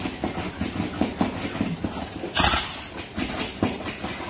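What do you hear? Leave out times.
Two golden retrievers play-wrestling: irregular snuffling, mouthing and rustling of fur against a fabric dog bed.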